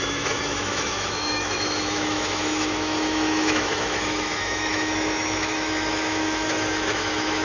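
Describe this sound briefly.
A couple of light knocks.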